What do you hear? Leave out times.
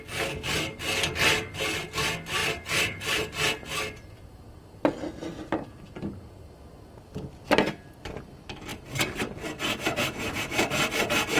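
Hacksaw cutting a clamped metal extrusion rail.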